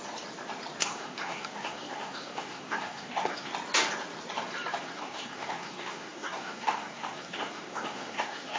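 Small precision screwdriver loosening the post screws on a Chiwawa rebuildable atomizer deck: faint, scattered metallic clicks and ticks. The sharpest click comes about a second in, and another comes about four seconds in.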